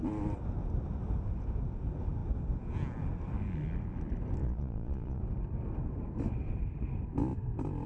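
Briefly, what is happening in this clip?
Motocross bike engine revving hard and easing off again and again as the rider accelerates and shifts around the dirt track, heard close from an on-bike camera.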